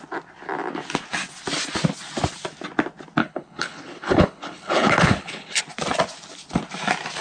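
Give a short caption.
Cardboard retail packaging handled and opened by hand: scattered rustles, scrapes and taps.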